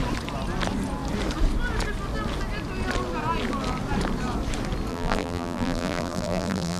Koseški bajer, Ljubljana, Slovenija - Otroško igrišče zraven Koseškega bajerja
Lep, sončen dan, otroška igra. Posneto s Sony PCM-M10